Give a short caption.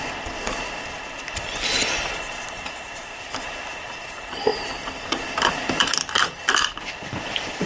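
Cordless electric screwdriver whining as it backs out the mounting screws of a wall light switch.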